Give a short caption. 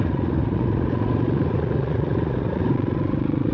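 A Honda CRF230 dirt bike's single-cylinder four-stroke engine runs at low speed over rough ground.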